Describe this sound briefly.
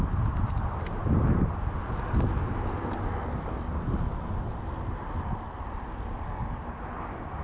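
Mountain bike ride noise: tyres rolling over the trail with wind buffeting the microphone.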